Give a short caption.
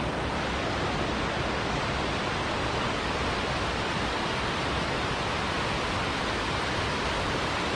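Mountain stream water running over rocks: a loud, steady rushing.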